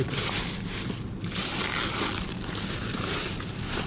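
Thin clear plastic bag of discarded vegetables crinkling and rustling as hands rummage through it and lift it.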